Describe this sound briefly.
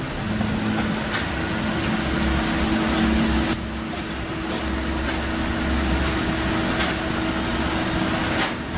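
A steady mechanical hum, like a small motor or fan running, with a few scattered light clicks and knocks.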